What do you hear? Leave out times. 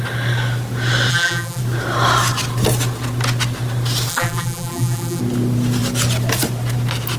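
Tarot cards being slid off a deck and laid down one at a time.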